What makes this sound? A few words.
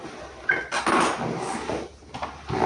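breathing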